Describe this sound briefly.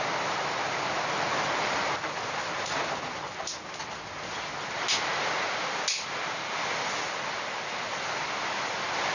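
Heavy rain coming down steadily, heard from inside a hut as an even hiss.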